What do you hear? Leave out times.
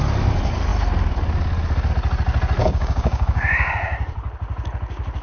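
Quad ATV engine running, easing off from higher revs to a steady, rapidly pulsing idle.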